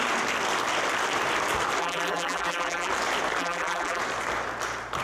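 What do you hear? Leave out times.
Audience applauding right after a speaker is introduced.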